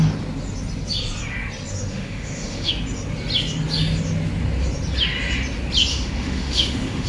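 Small birds chirping: about ten short, high calls that each sweep downward, scattered through the clip over a low steady rumble.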